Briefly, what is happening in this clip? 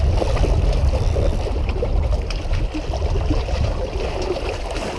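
Small waves lapping and gurgling against lakeshore rocks, a steady wash of water, with a low rumble of wind on the microphone.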